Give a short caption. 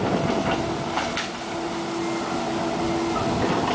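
Kobelco hydraulic excavator working in demolition rubble: its engine and hydraulics run with a steady hum, while the bucket crunches through broken wood and debris with repeated knocks and cracks.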